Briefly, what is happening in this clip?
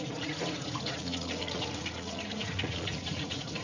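Tap running into a stainless steel sink while hands are rubbed and rinsed under the stream, with small splashes off the metal basin.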